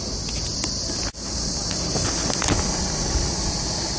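A steady, high-pitched chorus of insects, with a few light sharp taps about two and a half seconds in.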